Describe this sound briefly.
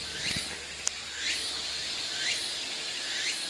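A chorus of insects makes a steady high buzz.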